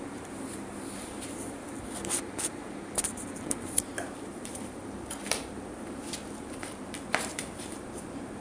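A kitten batting and grabbing at a yellow toy dangled on a string over a rug: scattered light clicks and rustles, irregular and mostly from about two seconds in, over a faint steady hiss.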